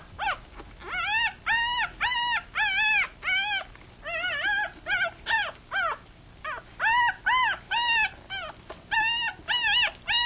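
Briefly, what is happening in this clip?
Three-day-old Rat Terrier–Chihuahua cross puppies squeaking and crying as they nurse.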